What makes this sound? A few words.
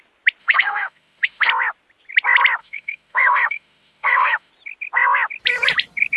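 quail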